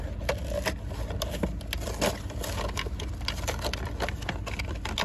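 Cardboard and plastic toy blister packaging being torn and crinkled open by hand, a string of irregular crackles and snaps, over a steady low rumble.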